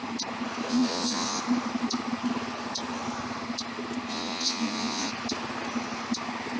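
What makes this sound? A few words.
motorbike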